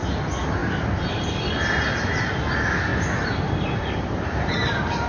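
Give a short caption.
Crows cawing again and again, with smaller birds chirping and trilling in between. A steady low background rumble runs underneath.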